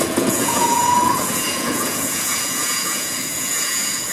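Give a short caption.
London Midland Class 323 electric multiple unit pulling out of the station: its traction motors whine, climbing in pitch several times as it gathers speed, over the rumble of wheels on the rails. The sound slowly fades as the train draws away.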